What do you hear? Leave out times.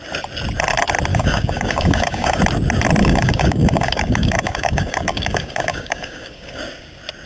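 Running footfalls on grass with loose gear and an airsoft rifle rattling.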